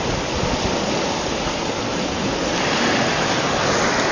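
Steady rushing noise of sea surf against a rocky shore, mixed with wind on the microphone.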